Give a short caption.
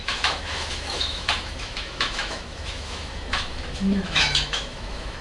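Knives and forks clinking against ceramic plates as chicken is cut and eaten: a run of irregular sharp clinks, some ringing briefly.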